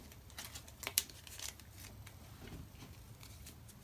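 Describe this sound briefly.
Photocards being handled: faint rustles and light clicks as cards are shuffled through and picked up off a table.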